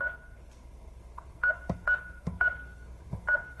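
Honeywell L5100 alarm panel beeping as its touchscreen is pressed: five short, high-pitched key-press beeps spaced irregularly over a few seconds while the zone settings are saved.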